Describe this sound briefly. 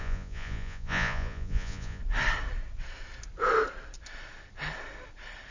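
A cyclist breathing hard, working near his limit at walking pace on a very steep road climb.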